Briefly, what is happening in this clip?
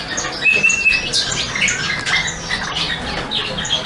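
Small songbirds chirping and twittering busily: a dense run of quick short chirps, with a few brief clear whistles mixed in.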